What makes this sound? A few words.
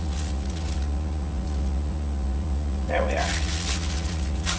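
plastic bag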